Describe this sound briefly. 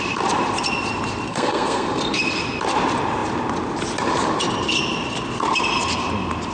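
Tennis rally on an indoor hard court: the ball is struck by rackets and bounces.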